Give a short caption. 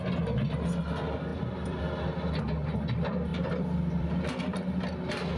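Hitachi hydraulic excavator's diesel engine running steadily under working load. Scattered cracks and scrapes come from the bucket as it digs soil and drops it into a dump truck bed.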